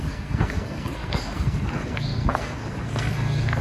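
Footsteps crunching on a gravel path at a steady walking pace, a little under two steps a second.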